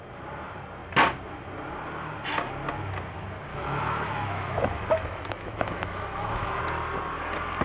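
Handling noise: scattered clicks and knocks from hands moving the opened receiver and its power cable, the loudest about a second in, over a steady low rumble.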